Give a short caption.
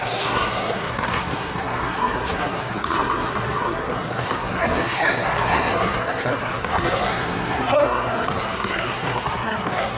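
Pickleball paddles striking a plastic pickleball: repeated sharp pops at irregular intervals, over indistinct voices from players.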